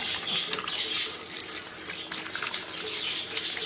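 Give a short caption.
Tap water running and splashing over romaine lettuce leaves as they are rinsed and turned by hand, the splashing swelling and easing as the leaves move under the stream.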